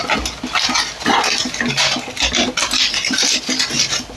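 Aluminium foil crinkling and crackling in irregular bursts as hands press and crimp it down over a cooking pot to seal it.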